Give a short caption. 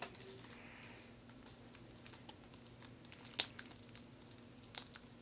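Plastic wrapping on a Blu-ray case being handled, crinkled and torn.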